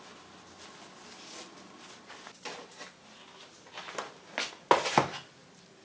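Packages being set down on a kitchen counter: scattered soft knocks and rustles, loudest a sharp double clunk about four and a half seconds in, when a cardboard carton of eggs is put down.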